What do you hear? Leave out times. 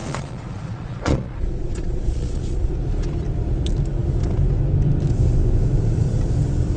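Small clicks and a jangle of keys.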